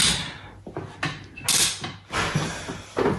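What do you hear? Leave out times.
Three short clacks and scrapes, with lighter knocks between, as a small child handles a toy play kitchen's knobs and fittings.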